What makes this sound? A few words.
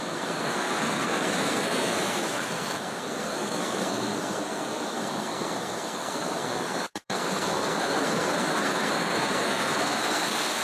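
ocean waves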